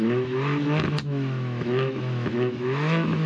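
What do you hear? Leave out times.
BMW G87 M2's S58 twin-turbo straight-six, heard through an Eisenmann twin-flow cat-back exhaust.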